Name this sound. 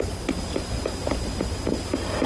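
clicks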